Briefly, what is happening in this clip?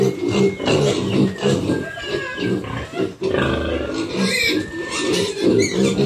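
Pigs grunting and squealing, a busy mix of low grunts and short high pitched cries.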